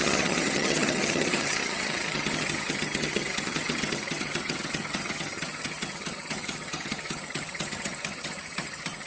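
Eachine ET8 water-cooled four-stroke model engine running just after starting. It goes fast at first, then slows to about four distinct firing beats a second as its carburetor is turned down. It has no governor, so the carburetor alone sets its speed.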